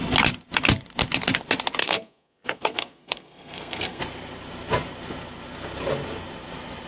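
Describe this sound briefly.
Hard plastic cracking and snapping under a slowly rolling car tyre: clusters of sharp cracks as a plastic toy figure is crushed.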